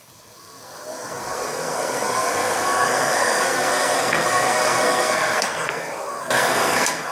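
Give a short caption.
Heat gun blowing hot air to shrink heat-shrink tubing over soldered wire joints.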